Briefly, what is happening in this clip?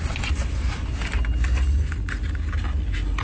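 Low, steady rumble inside a car, with scattered short clicks and rustles from a cardboard box being handled.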